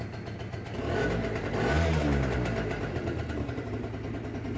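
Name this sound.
scooter engine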